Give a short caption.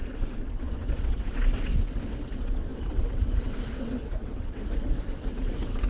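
Mountain bike riding fast along a dirt singletrack: knobbly tyres rolling over the dirt and wind rumbling on the handlebar camera's microphone, with a few sharp rattles from the bike.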